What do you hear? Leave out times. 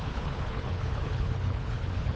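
Small boat under way: outboard motor running steadily, with wind and water rushing past.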